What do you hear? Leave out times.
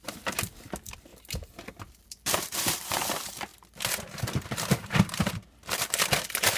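Plastic bags and packaging rustling and crinkling in repeated bursts with short pauses, as things are handled and moved about.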